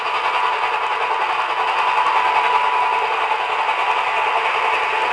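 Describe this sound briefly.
Nickel Plate Road steam locomotive passing at speed with a freight train, working hard.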